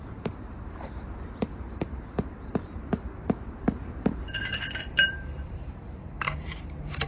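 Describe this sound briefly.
Tent pole sections knocking and clinking together as they are handled and slotted into their ferrules: scattered sharp clicks, a few of them ringing briefly like metal.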